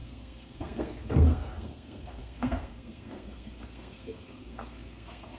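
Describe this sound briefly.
A steady hiss with a few light knocks and taps over it.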